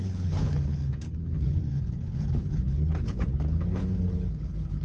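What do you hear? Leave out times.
Demolition derby car's engine revving hard up and down again and again as it accelerates and backs into hits, with several sharp bangs of impacts along the way.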